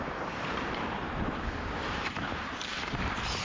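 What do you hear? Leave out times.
Ice hockey play heard from a skater's body-worn camera: skates scraping and carving the ice under a steady rush of noise, with frequent sharp clacks of sticks on the puck.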